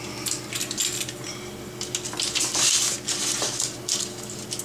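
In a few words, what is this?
screwdriver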